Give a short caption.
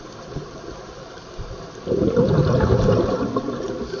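Scuba diver breathing through a regulator underwater.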